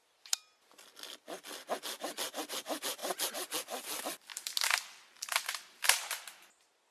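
Folding hand saw cutting a dead, dry branch with quick push-pull strokes, about five a second, then a pause and a few more strokes. A sharp crack near the end is the loudest sound.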